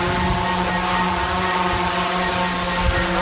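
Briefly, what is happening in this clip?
DJI Mavic 2 Pro drone hovering close by.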